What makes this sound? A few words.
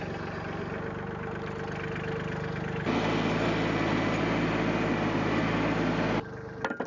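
tractor engine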